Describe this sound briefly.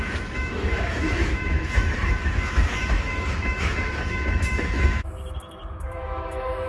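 Loaded freight hopper cars rolling past at a grade crossing.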